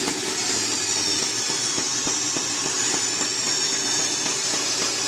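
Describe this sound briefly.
Bench band saw running and ripping a juniper board, a steady loud saw noise with a wavering high whine as the blade works through the wood.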